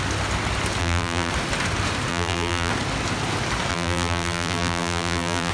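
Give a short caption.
Hailstones and rain falling hard on a street and on car roofs: a steady hiss of rain, dotted with many sharp ticks of hail.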